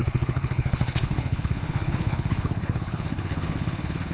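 Motorcycle engine running at low speed, with an even, rapid pulse from its firing strokes.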